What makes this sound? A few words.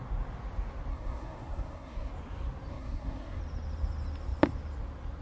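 forest ambience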